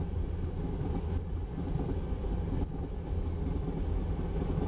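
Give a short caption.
Empty railroad tank cars of a freight train rolling past, a steady low rumble of steel wheels on rail.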